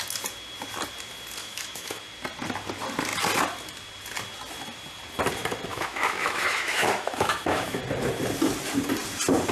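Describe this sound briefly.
Plastic wrapping on a 2021 Panini Select Baseball card box is torn and crinkled as the box is opened and its packs are taken out.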